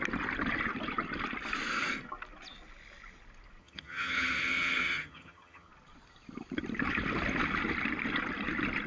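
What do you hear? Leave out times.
Scuba diver breathing underwater through a regulator.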